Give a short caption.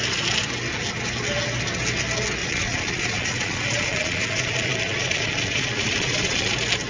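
Pennies rolling round a spiral vortex coin funnel, a fast, steady whirring rattle of metal on the funnel's surface.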